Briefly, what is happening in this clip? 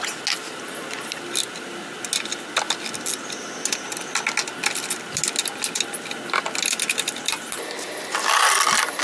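Small metal parts and tools clinking and clicking against the housing while a 2013 Nissan Leaf electric drive unit is taken apart by hand.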